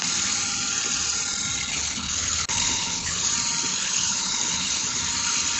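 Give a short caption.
Donnerberg NM090 shiatsu massager running, its electric motors turning the kneading nodes with a steady, hissy whir.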